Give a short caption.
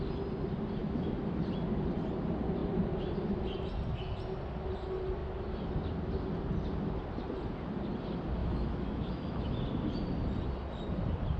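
Steady rumble of road traffic on the highway viaduct overhead.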